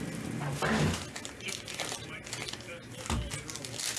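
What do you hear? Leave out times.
Trading-card packaging being torn open and handled with gloved hands: irregular bursts of cardboard and wrapper tearing, crinkling and rustling.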